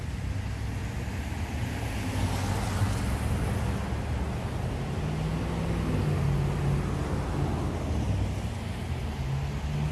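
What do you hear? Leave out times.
Road traffic going by.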